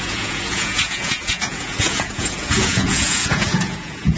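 Automatic fastener bagging machine running: a steady mechanical hum with repeated clicks and knocks from its bag-forming and sealing mechanism. There are heavier thuds and a short hiss in the second half.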